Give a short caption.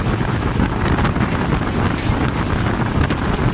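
ZCU-20 diesel-electric locomotive running under way, heard from beside its long hood: engine, wheels on the rails and heavy wind on the microphone in one steady noise.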